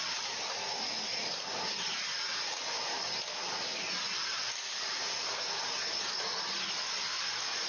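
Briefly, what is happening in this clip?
Steam cleaner running steadily: a continuous hiss with a faint high whine.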